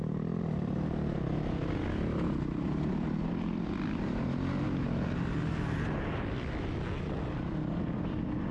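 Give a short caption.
Dirt bike engine heard from an onboard camera while riding a motocross track, its pitch rising and falling in steps as the rider works the throttle and gears.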